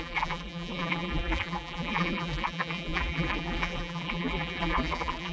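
Underwater ambience picked up through a camera housing: scattered irregular sharp clicks and crackles over a faint low hum, with a louder click about five seconds in.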